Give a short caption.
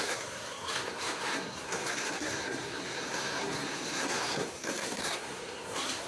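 Tamiya Mini 4WD car running laps on a plastic track: its small electric motor and gears whirr steadily.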